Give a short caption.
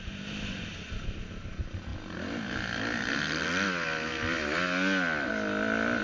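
Dirt bike engine heard from an on-bike camera, revving up and falling back again and again as the rider opens and closes the throttle through a motocross lap, with short knocks from the bike over the ground.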